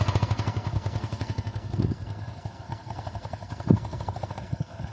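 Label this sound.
motorcycle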